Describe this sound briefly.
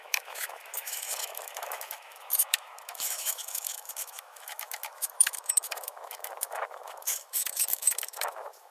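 Irregular scraping and clicking of a steel floor jack and jack stands being set and worked under the car on concrete.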